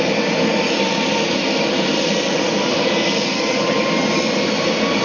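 Bell Boeing CMV-22B Osprey's twin Rolls-Royce AE 1107C turboshaft engines running on the ground, a steady, loud noise with faint whines slowly rising in pitch.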